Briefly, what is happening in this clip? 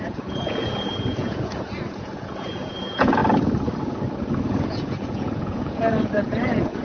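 A boat's motor running steadily under way, with wind on the microphone and water rushing past the hull.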